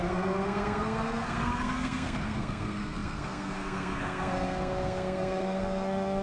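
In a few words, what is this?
motorcycle engine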